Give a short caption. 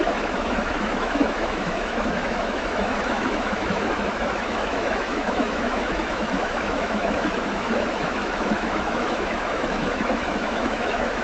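Steady rushing outdoor noise with no change in level.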